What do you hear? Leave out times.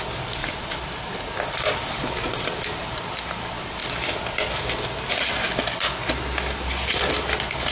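Thin kami origami paper crinkling and crackling in short, scattered clicks as fingertips pinch and curl its raw edge into shape.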